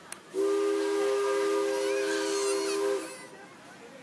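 A loud horn blast, several steady notes sounding together as a chord. It starts about half a second in and is held for nearly three seconds before cutting off.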